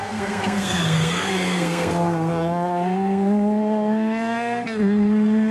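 Rally car engine at high revs, its pitch climbing steadily. About four and a half seconds in, the pitch dips briefly and the engine gets louder.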